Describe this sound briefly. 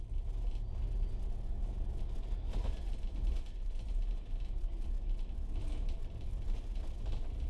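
Volvo B9TL double-decker bus under way, its rear-mounted Volvo D9 six-cylinder diesel and drivetrain giving a low drone that strengthens and eases several times as it pulls and backs off. Scattered clicks and rattles ride over it.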